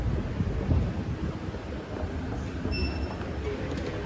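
Low, uneven rumble of a moving escalator as it is ridden down. A brief faint beep sounds about three seconds in.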